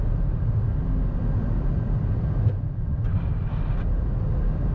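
Embraer 190 cockpit noise while the jet rolls off the wet runway onto the taxiway: a steady low rumble from engines, airflow and wheels, heard inside the flight deck.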